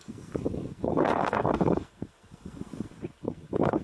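Wind buffeting the camera microphone in gusts, with a strong gust about a second in.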